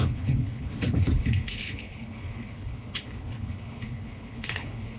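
A handful of faint, scattered clicks and taps as the plastic shell and circuit board of a Renault card key are handled.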